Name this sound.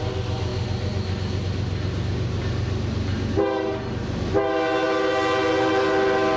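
train horn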